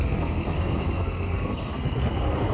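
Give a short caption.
Motorcycle running at road speed, with wind rushing over the microphone and a steady low rumble.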